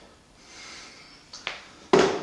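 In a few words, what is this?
painting tools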